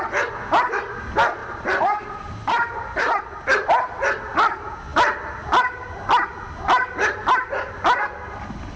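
A dog barks in a steady run of about three barks a second, then stops about seven and a half seconds in.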